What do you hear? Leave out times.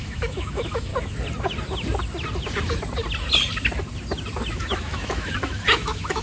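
A flock of chickens clucking as they feed, with a few sharper, higher calls standing out now and then over a steady low rumble.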